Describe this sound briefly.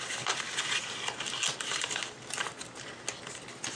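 Origami paper being folded and creased by hand: irregular crinkling and rustling with sharp little crackles as the folds are pressed flat.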